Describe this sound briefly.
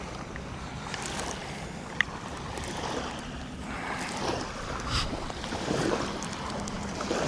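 Wind buffeting the microphone over small waves lapping at the shoreline.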